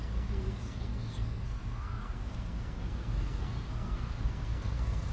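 Steady low outdoor rumble, with two faint short chirps about two seconds apart, likely from a bird.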